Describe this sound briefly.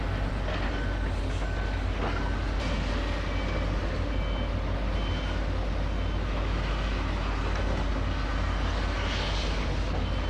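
Heavy construction machinery running steadily, excavators and articulated dump trucks working sand.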